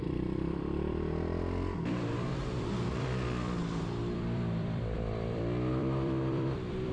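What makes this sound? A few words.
motorcycle engine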